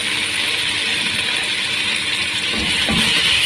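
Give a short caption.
Onion-and-tomato masala sizzling in hot oil in a nonstick pan while being stirred with a spatula.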